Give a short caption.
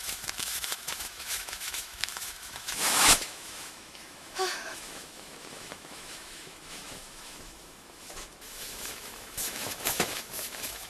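Repeated short, scratchy rasps and rustles of something being handled.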